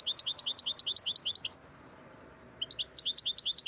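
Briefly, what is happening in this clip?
European goldfinch singing.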